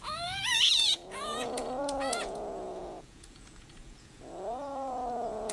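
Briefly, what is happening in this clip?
Kitten yowling, a defensive warning cry at a threat: two long, low, drawn-out wails.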